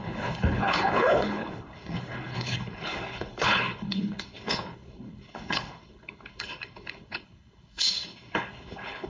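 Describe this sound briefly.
Handling noise from a leather waist bag: leather and webbing strap rubbing and rustling, a zip being worked in a couple of longer swells, and scattered sharp clicks.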